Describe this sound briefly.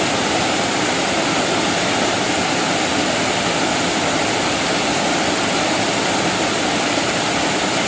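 Steady rush of a low waterfall pouring into its plunge pool.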